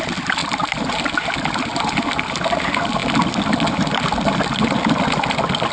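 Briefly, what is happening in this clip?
Scuba diver breathing through a regulator, heard underwater: a hissing inhale.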